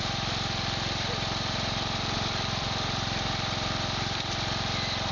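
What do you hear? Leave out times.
Small engine of a John Deere-style ride-on lawn mower running steadily.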